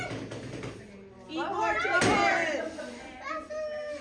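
A group of children talking and calling out together, with one sharp knock a little past halfway.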